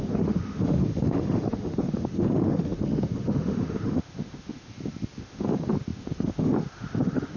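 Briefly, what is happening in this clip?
Strong gusty wind blowing across the microphone, coming and going in loud, irregular rushes.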